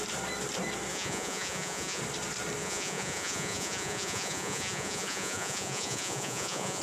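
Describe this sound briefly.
Running footsteps on a motorized treadmill.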